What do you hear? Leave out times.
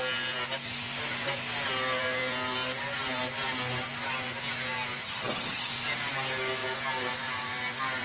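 Power tool cutting through the rotted sheet-steel bottom of an old truck door, a continuous hissing cut with a motor whine whose pitch dips and recovers several times as the tool loads up.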